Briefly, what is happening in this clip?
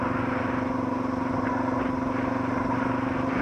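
Suzuki DR650's single-cylinder four-stroke engine running steadily as the bike rides up a gravel road.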